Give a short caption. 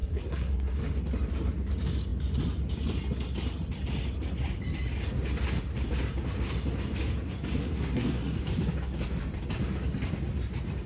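Freight train of tank cars and boxcars rolling past close by, with a steady low rumble.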